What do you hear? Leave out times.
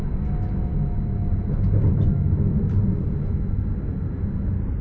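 Stadler RABe 515 "Mutz" electric multiple unit running on the rails, heard from the driver's cab.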